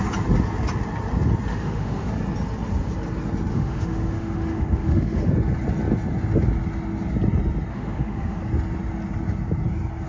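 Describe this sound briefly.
Case IH tractor engine running steadily as it pulls a seed drill through dry, sandy soil, with a steady drone over a dense low rumble.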